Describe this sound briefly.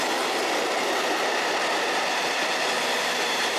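Class 66 diesel-electric locomotive running slowly past, its two-stroke V12 diesel working. Behind it a long train of covered steel-coil wagons rolls by with the clatter of wheels over rail joints and some wheel squeal, a loud, steady sound throughout.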